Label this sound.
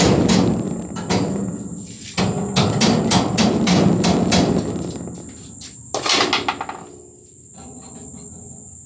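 hammer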